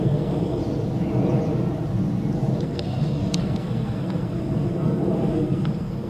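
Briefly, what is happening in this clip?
A steady, low droning hum made of several even pitched tones, like an engine running.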